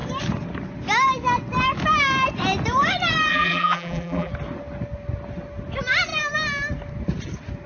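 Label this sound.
child voice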